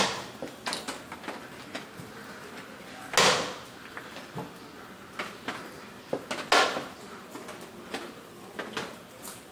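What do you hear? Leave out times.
Checker pieces set down hard on a wooden checkerboard.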